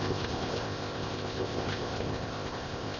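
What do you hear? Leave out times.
Water falling over rocks into a pool at close range: a loud, steady rush of splashing.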